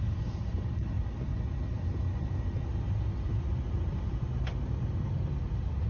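Steady low rumble of a car driving, heard from inside the cabin, with one sharp click about four and a half seconds in.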